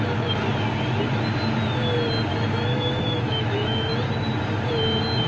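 Steady rush of airflow around a Grob 102 Club III glider's cockpit, with the audio variometer's continuous tone sliding up and down in pitch as the climb rate changes while the glider circles.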